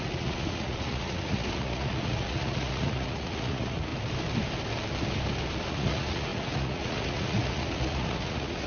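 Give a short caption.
Heavy rain drumming on a moving car's windshield and body, over steady tyre and road noise.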